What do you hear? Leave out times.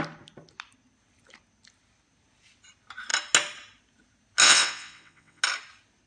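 A serving spoon scraping and knocking against dishes as curry is served.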